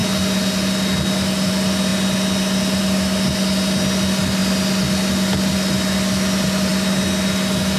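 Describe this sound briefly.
Cabin noise of an Embraer ERJ-135 taxiing: its rear-mounted Rolls-Royce AE3007 turbofans running at low power as a steady hum.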